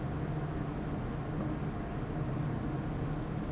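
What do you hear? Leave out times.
Steady background hiss with a low, even hum: room noise, with no distinct events.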